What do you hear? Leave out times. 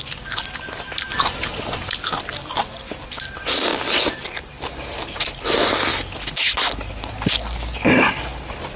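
Close-up crunching and chewing of raw vegetables such as long beans with a spicy noodle salad: many small wet clicks between bites and several louder crunches.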